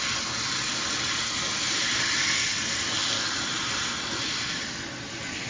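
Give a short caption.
Pull-down kitchen faucet sprayer running in spray mode, a steady hiss of water spraying onto a cat's wet fur and into the sink.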